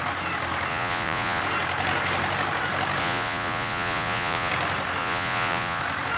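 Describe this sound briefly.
Steady tractor engine running.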